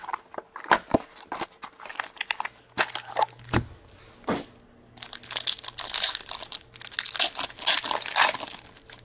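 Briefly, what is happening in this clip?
Plastic and foil packaging of a box of hockey card packs crinkling and rustling as the box is opened and the packs handled, with scattered light clicks and taps.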